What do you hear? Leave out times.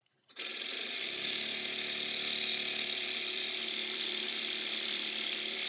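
Homemade scroll saw running, its 775 12 V DC motor driving the blade through a toothed belt while the blade cuts through a thin wood sheet.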